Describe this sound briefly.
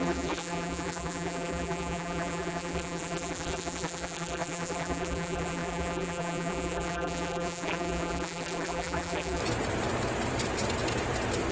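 Sanding sponge rubbed back and forth over a 3D-printed resin diamond: a faint, dry scratching.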